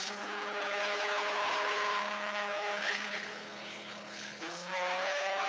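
A male singer with piano accompaniment, performed live, holding long sustained notes that move to new pitches about four seconds in.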